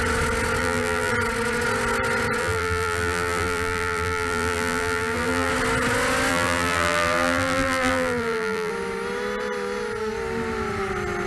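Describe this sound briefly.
A Pitbull 250 FPV racing quadcopter's four brushless motors and propellers whining steadily in flight, picked up by the onboard camera.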